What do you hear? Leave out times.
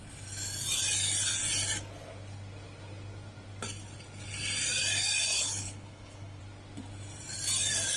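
VG10 nakiri blade scraping across a wet #800 grit SUEHIRO New Cerax whetstone in slow single strokes.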